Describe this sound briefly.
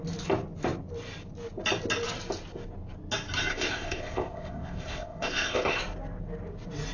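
Steel spatula scraping and knocking against a nonstick tawa as toasted sandwiches are lifted off it, in irregular clinks and scrapes.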